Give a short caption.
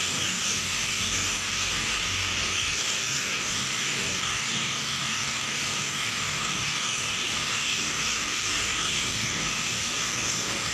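Heavy rain pouring down steadily on a wet road: a constant loud hiss.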